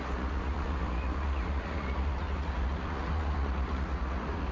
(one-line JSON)
{"title": "Wilmersdorf, Berlin, Deutschland - lehniner platz", "date": "2016-04-17 19:30:00", "latitude": "52.50", "longitude": "13.30", "altitude": "40", "timezone": "Europe/Berlin"}